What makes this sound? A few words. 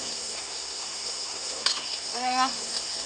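insects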